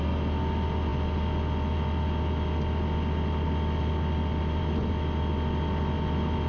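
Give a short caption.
Aquila A211 GX light aircraft's Rotax 912 four-cylinder engine and propeller droning steadily at constant power.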